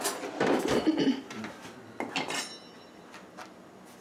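Metal cutlery and utensils clattering as a kitchen drawer is rummaged for a knife. The clatter is busiest in the first second and a half, with a few lighter clinks afterwards.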